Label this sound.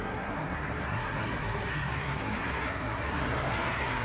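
traffic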